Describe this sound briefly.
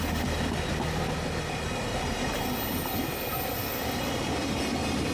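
Freight train's container flatcars (JR Freight Koki 104) rolling past close by.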